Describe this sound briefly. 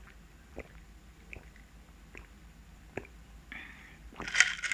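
Orange juice sipped through a drinking straw: small wet clicks of sipping and swallowing.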